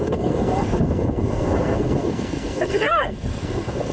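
Surf breaking on a sandy beach, with wind buffeting the microphone. About three seconds in comes one short high call that rises and then falls.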